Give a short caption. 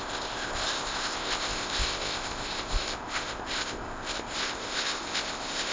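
Dry tinder being rubbed and torn apart between the hands, a dense crackly rustling with small sharp crackles.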